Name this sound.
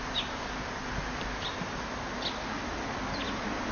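bird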